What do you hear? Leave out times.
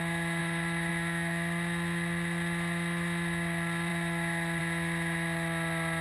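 OS 55 AX two-stroke glow engine of a radio-controlled model aeroplane running steadily at high throttle, heard from a camera mounted on the plane.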